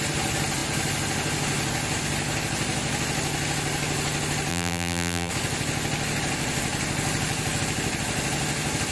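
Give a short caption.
Sawmill band saw running steadily with a continuous machine drone, its blade sawing lengthwise through teak timber.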